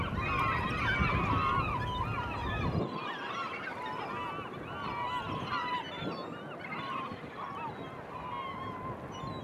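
A large flock of gulls calling, many short, arched cries overlapping continuously. A low rumble underneath drops away suddenly about three seconds in.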